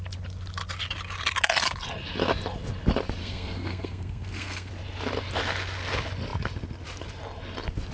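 Close-up eating sounds: crunching and chewing Doritos tortilla chips, then bites of a wrapped sub sandwich. The loudest crunches come about one and a half seconds in and around five and a half seconds in, over a low steady hum.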